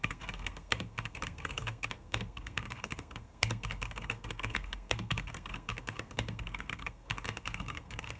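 Continuous fast typing on an Akko PC75B mechanical keyboard with linear Akko CS Jelly switches, a sound-dampening foam layer and a silicone switch pad inside: a dense run of key clacks, several a second.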